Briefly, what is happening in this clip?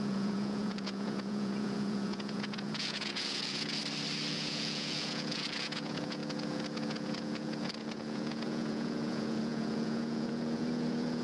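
Airboat engine and air propeller running steadily, a loud droning note.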